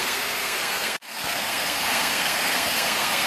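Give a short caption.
Steady rushing background noise with a few faint clicks.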